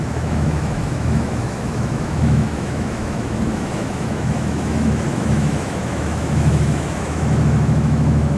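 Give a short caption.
Wind buffeting the microphone and choppy sea water splashing, with a steady low engine drone under it from a motorboat, swelling and fading.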